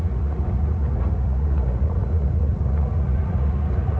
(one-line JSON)
{"title": "Unnamed Road, Derby, UK - british motorcycle grand prix 2006 ... motogp free practice 1", "date": "2006-06-30 10:00:00", "description": "british motorcycle grand prix 2006 ... free practice 1 ... one point stereo mic to minidisk ...", "latitude": "52.83", "longitude": "-1.37", "altitude": "81", "timezone": "Europe/London"}